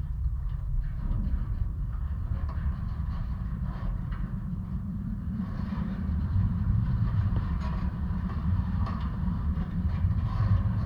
contact mic on the metallic fence